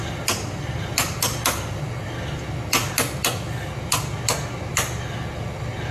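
Wall light switches being flipped off one after another: about a dozen sharp clicks, some in quick pairs and threes, as the room's lights go out.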